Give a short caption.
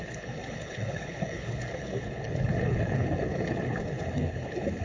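Scuba diver breathing through a regulator underwater.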